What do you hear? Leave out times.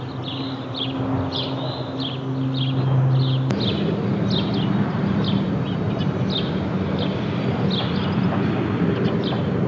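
Twin-turboprop Beechcraft King Air 90 high overhead, a steady distant propeller drone with a higher overtone.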